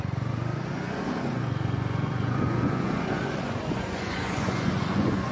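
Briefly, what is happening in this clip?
A motor vehicle's engine running steadily nearby, a low, even hum.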